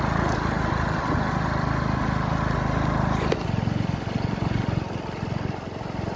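Motorcycle running along a rough dirt road, engine and road noise blended into a steady rumble. A single sharp click about three seconds in.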